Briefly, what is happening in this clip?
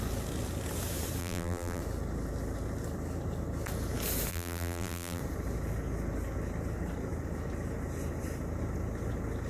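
Car engine idling steadily, heard from inside the car as a low hum.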